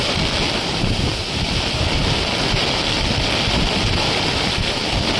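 A downpour and strong gusting wind in a storm, with the wind buffeting the microphone in low, uneven rumbles.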